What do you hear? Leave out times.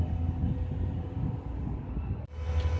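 A Terex mobile crane's diesel engine running with a steady low rumble while it holds a steel beam on its hook.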